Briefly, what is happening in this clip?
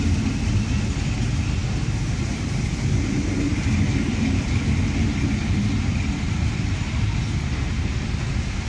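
Passenger coaches rolling past along a station platform: a steady rumble of wheels on the rails.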